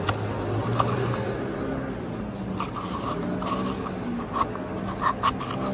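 Hand zucchini corer scraping the flesh out of a zucchini: faint, irregular scraping strokes and small clicks.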